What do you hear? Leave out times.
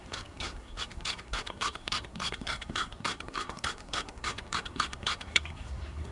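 A tool scraping birch bark into tinder.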